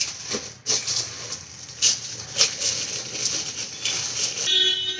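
Plastic packaging wrap rustling and crinkling in irregular bursts as it is handled, with a short pitched squeak near the end.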